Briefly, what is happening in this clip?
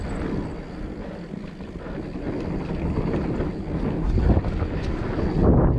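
Mountain bike ridden fast down a dirt trail: steady tyre rumble on packed dirt and wind rushing over the microphone, broken by frequent knocks and rattles as the bike hits bumps.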